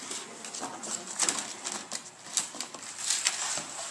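Empty plastic jug being bitten, batted and pushed across a hardwood floor by a puppy: irregular hollow plastic knocks, crinkles and scrapes.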